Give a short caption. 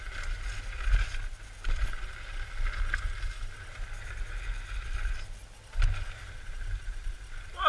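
Wind buffeting the microphone of a helmet camera on a downhill mountain bike ride over dirt jumps.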